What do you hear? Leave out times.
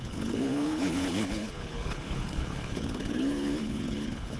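Dirt bike engine revving up and falling back over and over as the throttle is opened and closed.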